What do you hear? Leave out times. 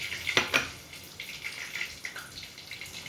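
Sardine and chayote sauce simmering in a frying pan, with a steady crackle of small bubbles popping.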